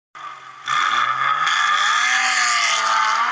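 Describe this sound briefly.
Porsche Cayman S race car's flat-six engine accelerating hard.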